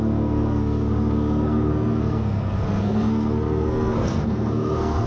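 Outboard motor of a small boat running under way, its pitch dipping briefly about halfway through and then rising again.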